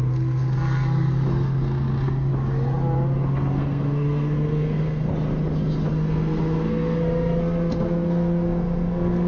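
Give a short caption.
Car engine heard from inside the cabin while driving on a racetrack.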